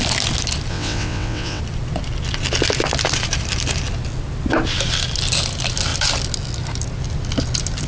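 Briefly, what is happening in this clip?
Clear plastic vacuum dust bin being emptied by hand onto carpet: packed paper confetti, dust and fluff rustling and pattering out. Scattered sharp clicks and knocks from the handled bin come through.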